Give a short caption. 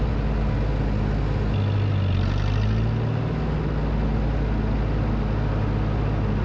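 1959 Allis-Chalmers D17 tractor's four-cylinder engine running steadily while driving.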